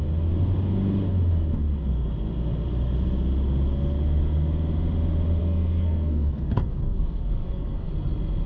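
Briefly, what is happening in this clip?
Car driving at low speed on city streets: a steady, deep engine and road rumble.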